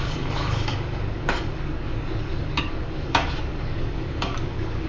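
A metal spoon stirring curd in a glass bowl: soft scraping at first, then a few separate sharp clinks of the spoon against the bowl.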